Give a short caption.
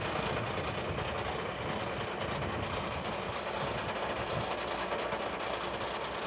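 Fishing boat's inboard engine running steadily at a constant speed, a loud unbroken drone.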